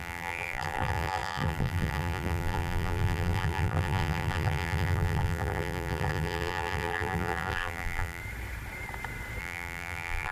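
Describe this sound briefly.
Wind rushing over a camera microphone during a tandem paraglider flight.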